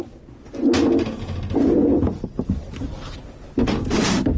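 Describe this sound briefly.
Scattered light knocks and rustling from hands handling the attic ladder frame and tools, broken by short muffled voice sounds.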